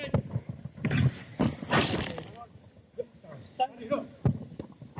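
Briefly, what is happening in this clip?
Footballers' voices calling out across the pitch.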